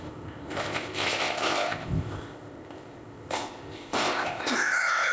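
Plastic water bottle crackling and knocking as it is thrown, caught and bounces off a chest. About three and a half seconds in, a man breaks into loud whooping laughter that slides down in pitch.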